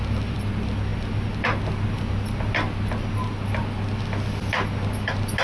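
Hand beating ground urad dal batter in a steel bowl: a few short, sharp clicks against the metal at uneven gaps, over a faint steady hum.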